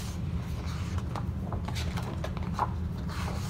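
Paper rustling as a book's pages are handled and turned by hand, a few soft scattered ticks and swishes over a steady low hum.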